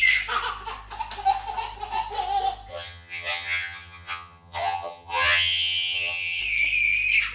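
A baby laughing hard: choppy giggling laughs, then a long high-pitched squeal of laughter about five seconds in that lasts about two seconds.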